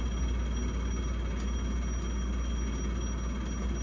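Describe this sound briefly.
Electric commuter train heard from inside the driver's cab, creeping slowly to a stop at a terminal platform: a steady low rumble with several thin, steady high-pitched tones.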